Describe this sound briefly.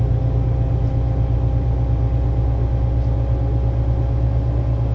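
Solaris Urbino 18 IV articulated city bus's DAF diesel engine idling at a standstill.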